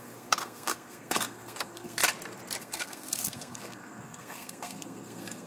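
Scattered light clicks and clatters of small hard objects, a rapid string of them in the first three and a half seconds, then only a few faint ticks.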